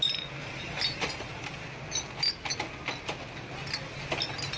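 Glass soda bottles clinking repeatedly, a dozen or so sharp clinks with a short high ring, over a steady low hum.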